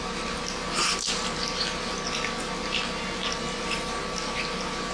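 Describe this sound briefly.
Close-up mouth sounds of people chewing rice and grilled chicken.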